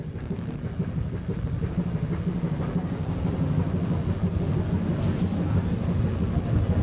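Steady low rumble aboard a boat at sea, the engine, wind and waves running together, growing a little louder after a couple of seconds.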